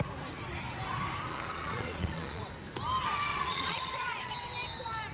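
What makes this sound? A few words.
volleyball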